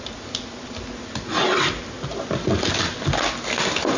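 Utility knife slicing the shrink wrap on a cardboard trading-card box: one drawn-out rasping cut about one and a half seconds in, followed by small clicks and crinkles as the plastic wrap is worked loose.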